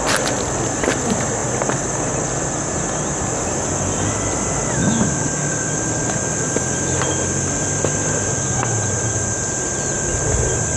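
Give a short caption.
A chorus of insects droning steadily at a high pitch, without a break.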